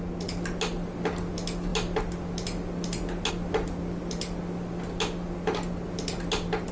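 Light, irregular clicking of a computer mouse and keyboard, roughly one to three clicks a second, over a faint steady low hum.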